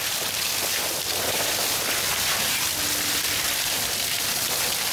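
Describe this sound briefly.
Steady splashing of water from a garden hose pouring over an elephant's hide and running off onto wet ground as the elephant is bathed.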